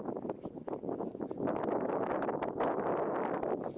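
Wind buffeting the microphone: a loud, ragged rush of noise that grows stronger about one and a half seconds in.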